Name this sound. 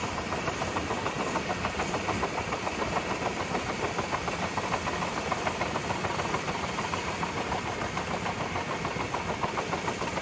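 bulldozer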